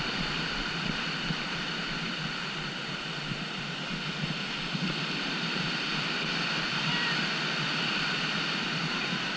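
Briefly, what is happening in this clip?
Steady rush of churning whitewater rapids in a concrete whitewater channel.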